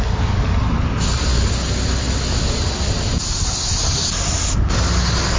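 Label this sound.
spray can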